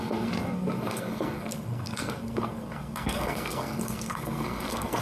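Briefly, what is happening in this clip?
A person chewing a mouthful of rice and meat eaten by hand, with faint, scattered wet mouth clicks. Fingers work rice and meat on a glass plate between bites.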